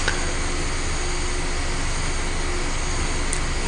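Computer mouse clicking: two faint clicks just after the start and one more near the end, over a steady low hum of room noise.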